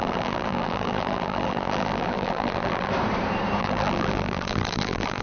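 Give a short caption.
Solaris Urbino 8.9LE city bus on the move: steady engine and road noise.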